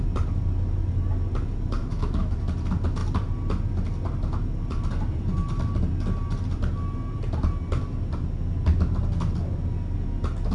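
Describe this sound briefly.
Irregular light clicking and tapping over a steady low hum.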